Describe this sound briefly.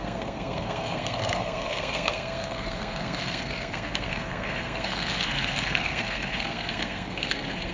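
Fisher-Price Trackmaster motorized Fearless Freddie toy engine running on plastic track: a steady whirring gear motor with wheels rattling on the rails.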